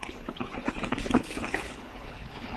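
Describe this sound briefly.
Electric mountain bike riding down a wet, root-covered trail: tyres rolling and skidding over roots and rocks, with many short knocks and rattles from the bike.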